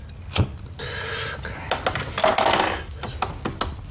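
A cigarette lighter being flicked: a string of small sharp clicks and scrapes, with a denser, louder cluster about halfway through, and the flame lit by the end.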